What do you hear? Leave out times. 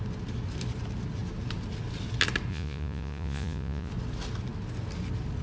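Saluyot (jute mallow) leaves being plucked off their stems by hand.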